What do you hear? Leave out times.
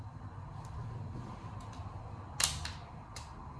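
Scattered light clicks and snaps of small plastic toy parts being pressed together as the front piece is fitted back onto a miniature plastic shopping cart.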